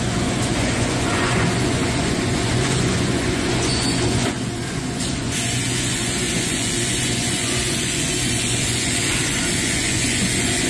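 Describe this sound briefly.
Plastics thermoforming machines running: a loud, steady industrial machine din, without letup.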